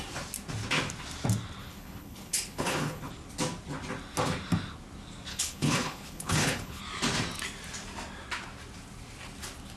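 Spudger tip and gloved fingers clicking and scraping against a smartphone's circuit board and frame as the motherboard is pried up and lifted out: irregular light clicks and scrapes, a few sharper than the rest.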